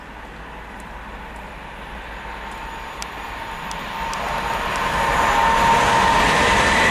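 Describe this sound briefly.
Class 390 Pendolino electric train approaching and passing through the station.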